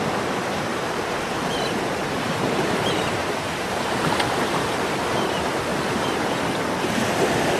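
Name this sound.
ocean waves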